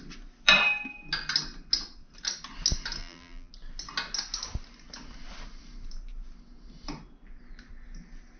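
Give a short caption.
Metal hand tools and hardware clinking and clattering: a socket wrench and a bolt being handled against the steel winch and bumper. The clinks come in irregular bunches, some with a brief metallic ring.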